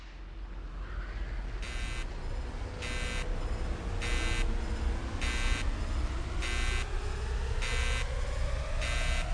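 Machinery spinning up: a heavy low rumble with a loud hiss that pulses about once a second. From about six seconds in, a whine rises steadily in pitch.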